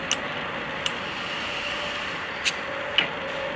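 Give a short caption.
A scattering of short, sharp clicks and knocks, irregularly spaced, as the propeller of a 145 hp Warner seven-cylinder radial engine is pulled through by hand to push compression out past a leaking exhaust valve. A steady hiss and a faint steady hum run underneath.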